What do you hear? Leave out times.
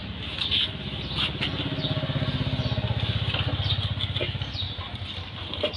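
Birds chirping in short scattered calls over a steady low rumble.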